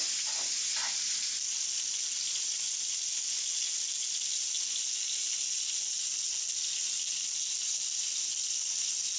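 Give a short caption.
Chicken pieces frying in hot oil in a wok, a steady high sizzle.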